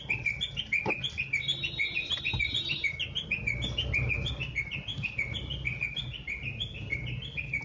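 Regular, high, bird-like chirps, about three a second, over the low hum of the car's engine heard from inside the cabin. A click near the end, after which the chirping stops.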